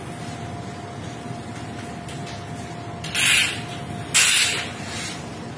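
Two short hissing spritzes from a spray bottle of sanitizer or disinfectant, each about half a second long and about a second apart, over a faint steady hum.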